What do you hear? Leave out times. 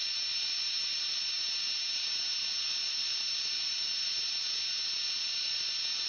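Milling machine end mill cutting steadily as it faces a cast eccentric strap: an unchanging high-pitched whine over a hiss.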